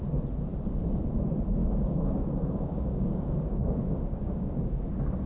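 Rolling thunder rumbling continuously at a low pitch, swelling about one and a half seconds in and again near the end.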